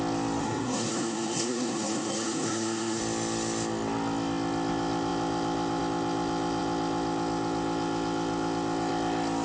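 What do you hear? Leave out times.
Airbrush compressor humming steadily.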